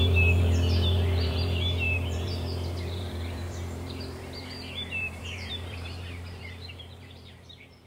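Background relaxation track of birds chirping over a low steady drone, fading out gradually to near silence by the end.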